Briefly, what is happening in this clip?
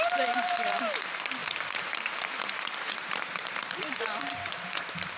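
Audience applauding, a dense run of claps, with a couple of voices calling out over it.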